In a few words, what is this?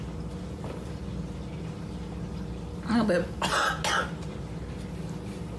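cough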